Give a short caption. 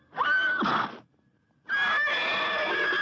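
Horse neighing: about five whinnies in a row, separated by short silent gaps.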